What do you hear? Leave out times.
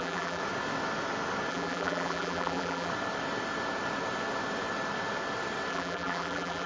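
Steady engine and rotor noise inside a helicopter cabin in flight: a dense, loud hiss with a few steady whining tones.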